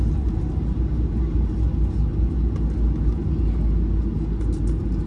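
Steady low rumble of a jet airliner's engines and airframe, heard from inside the cabin as the plane rolls along the runway.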